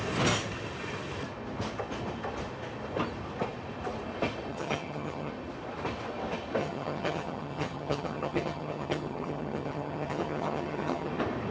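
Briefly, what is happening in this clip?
Passenger train running on the track: a steady rumble.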